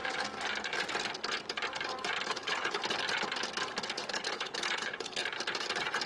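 Dense, rapid mechanical rattling: many sharp ticks close together, loud and continuous.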